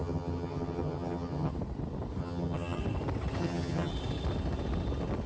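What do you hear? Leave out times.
Wind buffeting the microphone over the steady running of a motor scooter on the move.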